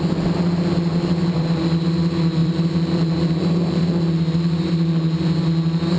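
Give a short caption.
Karbonic-X quadcopter's electric motors and propellers buzzing steadily in flight, heard up close from a camera mounted on its frame, with only slight wavering in pitch.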